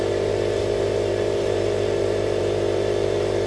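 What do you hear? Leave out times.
Air compressor running steadily, feeding a paint spray gun: a constant loud mechanical drone with hiss over it.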